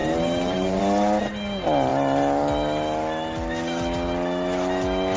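Yamaha R15's single-cylinder engine accelerating, its pitch climbing steadily. About one and a half seconds in, an upshift drops the revs sharply before they climb again.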